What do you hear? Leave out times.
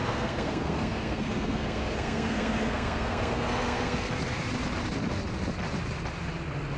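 Vintage racing sedans at speed on a road course, their engines running hard with small rises and falls in pitch as they shift and pass.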